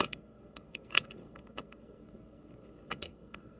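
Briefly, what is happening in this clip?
Small metal clicks and clinks of a hand tool and parts being handled on an Edelbrock 1406 four-barrel carburetor.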